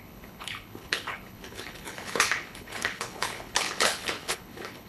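Close-up chewing of a soft gummy candy: irregular wet mouth clicks and smacks, about two to four a second, starting about half a second in.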